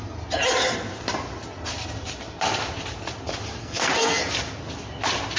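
Badminton rally: three sharp cracks of rackets striking the shuttlecock, a little over a second apart, after a brief burst of sound near the start, over a steady low hum.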